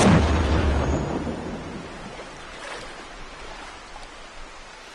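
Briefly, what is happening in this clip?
Surf on a sandy beach.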